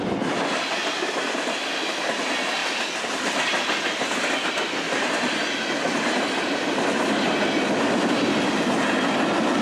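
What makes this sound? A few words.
freight train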